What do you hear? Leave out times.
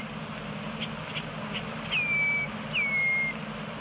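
Red-winged blackbirds calling.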